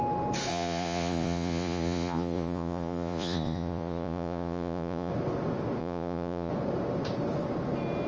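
Tobu 20050 series train doors closing at a station: a two-note falling chime, a long hiss, then the knock of the doors shutting. A few seconds later a short beep and another hiss, over the steady hum of the standing train.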